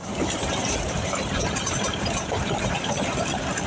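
A safari 4x4 driving on a gravel road: the engine runs steadily under the crunch of tyres on loose gravel and a busy rattle from the vehicle's body.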